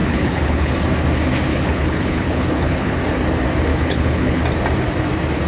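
A vehicle engine running steadily, a constant low hum, with a few faint light clicks over it.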